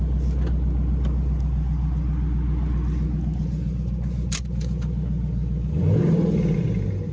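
Dodge Charger Scat Pack's 392 (6.4-litre) HEMI V8 with its mid mufflers deleted, idling loud and steady, then revved once near the end, the pitch rising and falling back toward idle.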